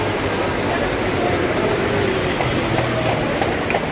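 Steady town-street background noise: a low traffic hum with faint, distant voices.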